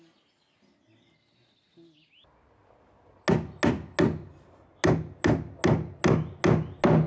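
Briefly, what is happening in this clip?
Hammer striking wood, nailing a wooden batten onto the roof rafters.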